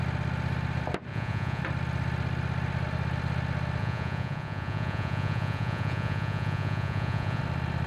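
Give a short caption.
Wood-Mizer LX150 bandsaw mill's engine running steadily at idle, with the blade not cutting.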